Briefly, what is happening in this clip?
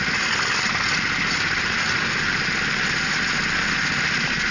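Racing kart engine running steadily, heard from the driver's helmet camera as a continuous rushing noise.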